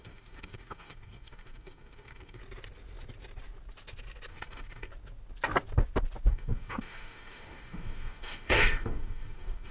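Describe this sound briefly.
Metal clanks, knocks and scraping as a 50 cc 139FMB pit bike engine is handled and fitted onto a steel repair stand.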